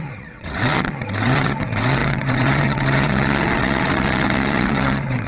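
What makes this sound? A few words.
tractor engine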